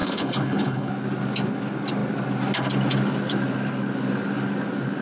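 Motorboat engine running steadily as the boat travels across the water, a low even drone. Sharp clicks and taps come in a flurry at the start and a few more about three seconds in.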